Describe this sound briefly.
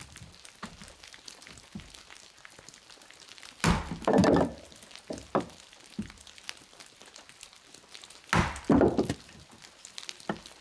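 Short-handled axe splitting firewood on a chopping block: sharp chops and thunks, with the crack of the wood coming apart and pieces clattering, in six or so clusters of strikes with pauses between.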